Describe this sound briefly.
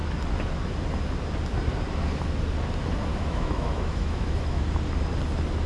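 Steady low rumble with an even hiss: the room noise of a large, empty terminal hall.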